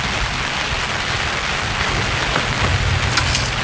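Steady rain falling on a fishing umbrella, an even hiss, with a few light clicks near the end.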